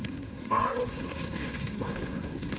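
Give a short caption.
Siamese cat meowing over and over.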